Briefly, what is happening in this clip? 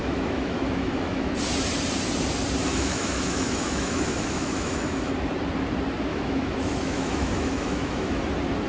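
New York City subway train running in the station: a steady rumble and hum.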